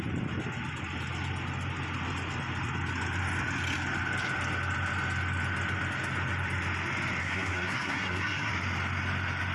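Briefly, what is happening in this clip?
Diesel engine of a pneumatic-tyred road roller running steadily with a low hum as the roller moves over freshly laid asphalt.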